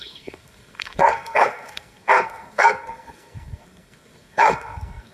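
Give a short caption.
Search dog barking.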